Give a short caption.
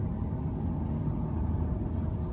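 Cabin sound of a Mercedes-Benz C220d four-cylinder turbodiesel being driven: a steady low rumble of engine and road noise heard from inside the car.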